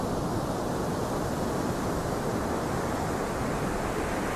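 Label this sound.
ocean waves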